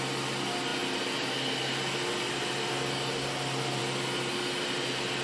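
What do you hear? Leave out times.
Hoover Caddy Vac U5117 upright vacuum, with a 12-amp motor and 20-blade fan, running steadily as it is pushed over carpet.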